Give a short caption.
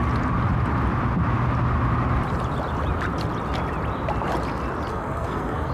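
Water lapping and gurgling against a small fishing boat's hull.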